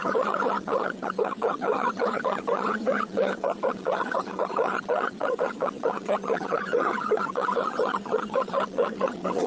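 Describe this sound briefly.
Guinea pig courtship call, the mating rumble.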